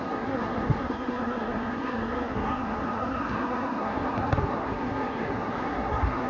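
A steady machine-like hum holding several fixed pitches, with wind rumbling on the microphone and a couple of soft knocks about four seconds in.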